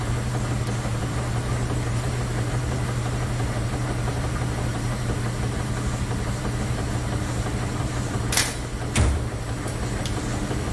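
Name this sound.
washing machine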